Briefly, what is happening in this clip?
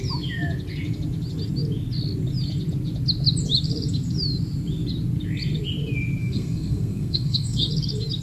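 Several songbirds singing, with many quick high chirps and trills overlapping, over a steady low background noise.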